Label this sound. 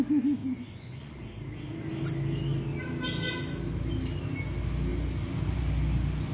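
traffic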